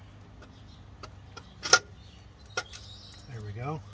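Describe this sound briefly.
Small clicks and taps of a hand tool and cable fittings as wiring is disconnected from a van's alternator.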